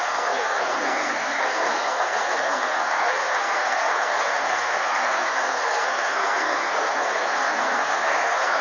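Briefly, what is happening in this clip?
Steady rain falling on leaves and grass, an even hiss with no breaks.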